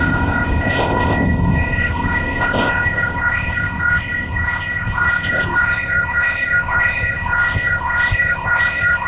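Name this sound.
crossing bell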